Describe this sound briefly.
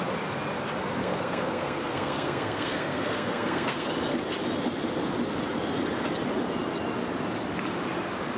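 Vintage electric streetcars rolling past close by on street rails: a steady rumble of wheels and running gear on the track.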